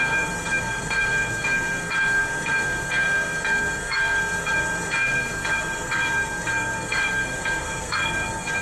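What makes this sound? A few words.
crossing bell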